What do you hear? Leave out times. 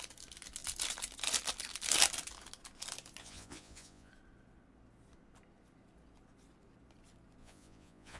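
Baseball trading-card pack wrappers being torn open and crinkled by hand, in several bouts of ripping and rustling with quieter pauses between.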